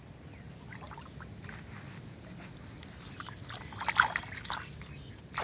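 A hand splashing and sloshing shallow muddy water in short, irregular bursts, loudest about three and a half seconds in and again near the end.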